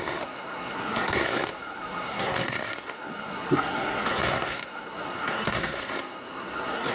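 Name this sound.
welder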